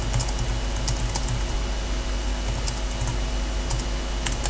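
Typing on a computer keyboard: irregular, uneven keystrokes over a steady low electrical hum.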